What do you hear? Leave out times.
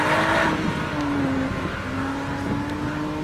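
Porsche Cayman S (987) flat-six engine accelerating hard from an autocross start.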